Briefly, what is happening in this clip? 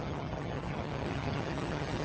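Ocean surf breaking and its wash running up the sand, with wind rumbling on the microphone.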